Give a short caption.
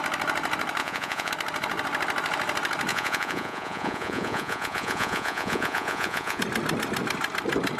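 Single-cylinder diesel engine of a two-wheel walking tractor running hard with a fast, even chug while hauling a trailer loaded with rice sacks, its drive wheels spinning in mud.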